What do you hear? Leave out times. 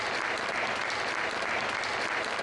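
Audience applauding steadily, with many separate hand claps standing out.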